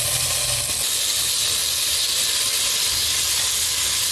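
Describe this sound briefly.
Chicken skewers sizzling as they fry in hot oil in a nonstick pan.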